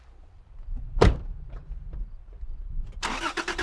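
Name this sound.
pickup truck engine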